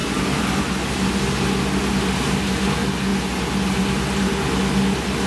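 Steady engine drone: an even low hum with a few held tones under a constant hiss, unchanging throughout.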